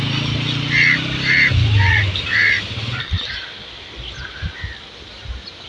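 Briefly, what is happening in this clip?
A small motorcycle engine running as the bike passes, with four short honks over it in quick succession. After a cut, only faint scattered bird chirps remain.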